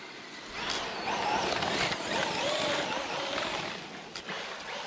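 Traxxas Unlimited Desert Racer RC truck's brushless electric motor whining over a rushing noise. The pitch wavers up and down with the throttle. It starts about a second in and eases off near the end.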